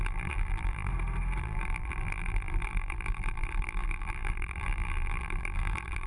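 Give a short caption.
ATV engine running steadily while riding a rough dirt trail, heard from on board the machine.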